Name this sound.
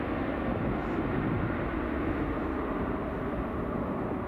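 airplane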